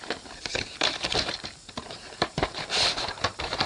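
Irregular crinkling, rustling and sharp clicks of something being handled, like paper or plastic packaging, with louder clicks about a second in and near the end.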